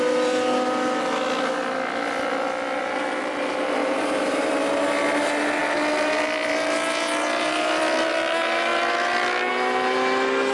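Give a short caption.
Several small-capacity 300–400 cc supersport race motorcycles passing at racing speed, one after another. Their high-revving engines climb in pitch as they accelerate, with drops at the gear changes.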